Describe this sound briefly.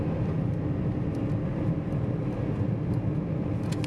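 Steady in-cabin rumble of a car driving, with engine and tyres running on a snow-packed road. A few faint ticks are heard along the way.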